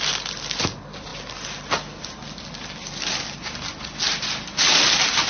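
Kanjivaram silk saree being unfolded and spread out by hand: the stiff zari-woven silk rustles and crinkles in uneven bursts, with a light tap about half a second in and the loudest rustle about four and a half seconds in.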